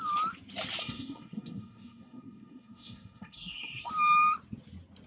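Two short, high, whistle-like coo calls, each rising then holding steady, from a newborn macaque; the second, about four seconds in, is the louder.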